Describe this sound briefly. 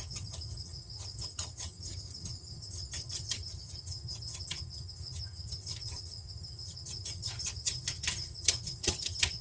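Kitchen knife scraping scales off a small barracuda over a stainless steel bowl: quick, faint, irregular scraping clicks.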